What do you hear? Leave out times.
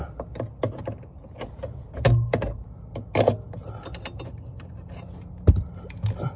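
Irregular clicks, knocks and rattles of hands working among the plastic trim, brackets and wiring around a car's clutch pedal under the dashboard, over a low rumble that cuts in and out.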